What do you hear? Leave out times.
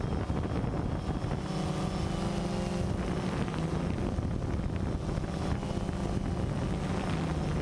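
DJI Phantom 2 quadcopter's four electric motors and propellers whining steadily in flight, heard close from the drone's onboard camera.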